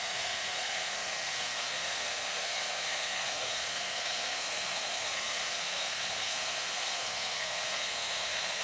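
Handheld hair dryer blowing steadily: a constant rushing hiss with a faint high whine from its motor.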